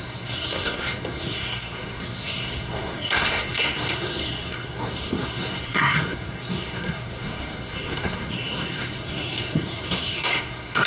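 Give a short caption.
Metal tongs clinking against a charcoal chimney starter and setting lit charcoal briquettes down on a cast-iron Dutch oven lid.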